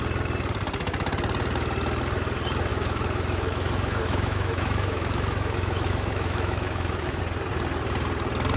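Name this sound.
tractor engine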